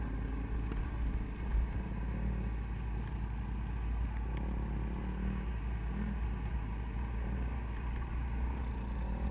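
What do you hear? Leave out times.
Dirt bike engine running and revving up and down through the gears while riding a dirt trail, heard from on the bike, with a heavy rumble of wind on the microphone.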